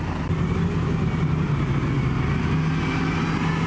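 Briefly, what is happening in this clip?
Heavy diesel engines of wheel loaders and a stuck dump truck running, their engine speed rising and falling, with a wavering whine above the engine note.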